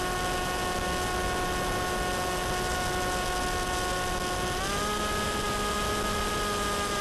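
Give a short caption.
Model flying wing's motor and propeller, heard from the onboard camera: a loud, steady whine over rushing air.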